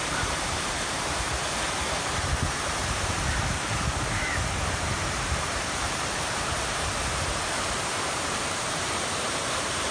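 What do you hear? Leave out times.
Steady rush of water flowing over rocks in a clear mountain stream.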